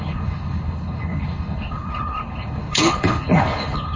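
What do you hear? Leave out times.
A compound bow shot: after a held full draw.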